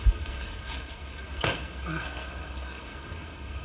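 Machete chopping into the soft, watery trunk of a banana plant: one sharp chop about one and a half seconds in, with a dull thud near the start and a weaker knock shortly after the chop.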